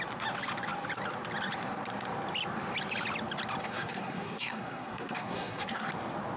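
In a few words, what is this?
budgie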